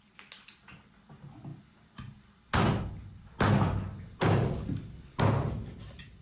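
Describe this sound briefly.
Meat cleaver chopping a raw goose into pieces on a wooden cutting board: a run of heavy, irregular thunks as the blade goes through the carcass and hits the board, many of them in quick groups.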